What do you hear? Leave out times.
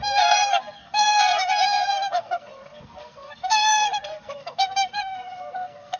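A flock of whooper swans calling.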